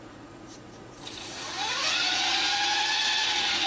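ESky Belt CPX RC helicopter's electric motor and main rotor spinning up about a second in: a whine that rises in pitch, then holds steady with a rushing hiss from the blades. The stock ESky speed controller only starts the motor once the throttle stick reaches about quarter stick, which is normal for it.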